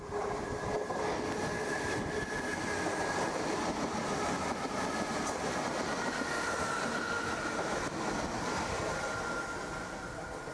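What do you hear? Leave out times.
Irish Rail DART electric train passing close by.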